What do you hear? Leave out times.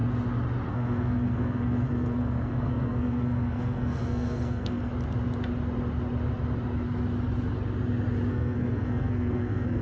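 Steady low mechanical hum with no speech.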